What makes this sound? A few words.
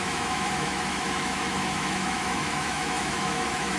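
truck engine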